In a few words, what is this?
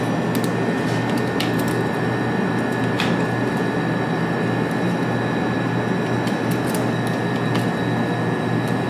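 kitchen utensils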